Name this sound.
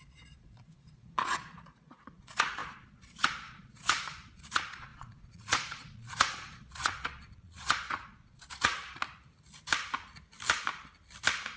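knife chopping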